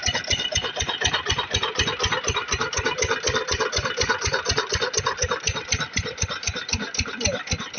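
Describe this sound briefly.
Kranti single-cylinder diesel water-pump engine running steadily under load, driving the pump, with an even, rapid chugging exhaust beat that holds the same speed throughout.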